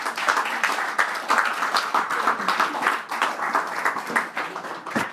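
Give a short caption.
Audience applauding.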